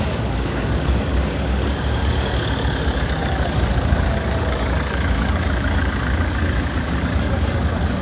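Low, steady rumble of an idling vehicle engine over street noise.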